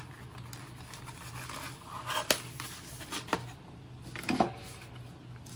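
Hands handling cardboard packaging and boxed lock parts: soft rustling with a few light clicks and knocks, the loudest about three-quarters of the way through.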